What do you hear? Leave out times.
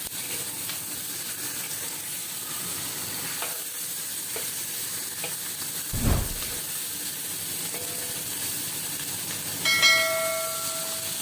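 Chicken pieces sizzling steadily in hot oil in a wok as they are stirred with a metal ladle.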